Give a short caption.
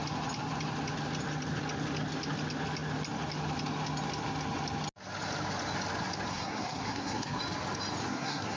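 Vintage wooden threshing mill running off its belt drive.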